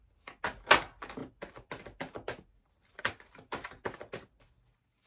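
A tarot deck being shuffled by hand: several runs of quick clicks and slaps as the cards are riffled and dropped into the pile, with short pauses between the runs.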